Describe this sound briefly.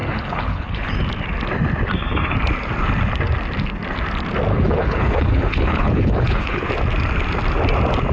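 Mountain bike ridden fast downhill, heard from an onboard action camera: wind buffeting the microphone, tyres rolling over a wet gravel and dirt trail, and the bike knocking and rattling over stones, swelling and easing with the ride.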